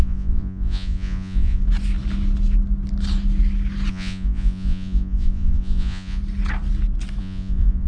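Paperback book pages being turned and rustling several times, over a steady low rumble with a constant hum.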